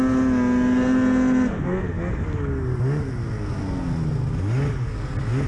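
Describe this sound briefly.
Snowmobile engine at high revs while riding through deep powder.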